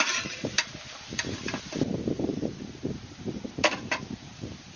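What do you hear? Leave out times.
A metal slotted spoon clinking and scraping against a metal steamer tray while steamed squid is scooped out.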